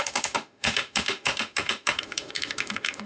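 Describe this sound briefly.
Fast typing on compact mechanical gaming keyboards for a sound test.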